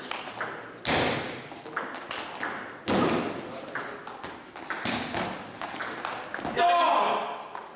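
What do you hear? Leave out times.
A long table tennis rally.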